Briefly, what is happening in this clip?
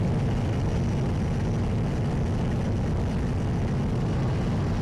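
Turbofan jet engine running in a test tunnel, air rushing through it.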